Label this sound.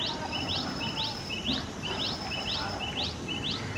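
animal call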